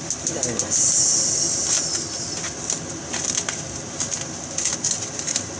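Cooking oil heating in a speckled non-stick wok, crackling and spitting with many irregular sharp pops, with a brief sizzling hiss about half a second in.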